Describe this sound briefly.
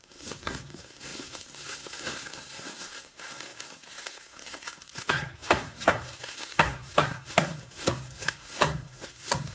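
Woven plastic rice sack full of Chinese potatoes (innala) rustling as it is worked by hand.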